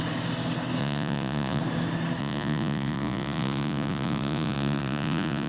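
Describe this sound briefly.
Claas Jaguar 950 self-propelled forage harvester chopping maize. Its engine runs steadily under load over a rushing noise from the chopper and spout, with a hauling tractor running alongside.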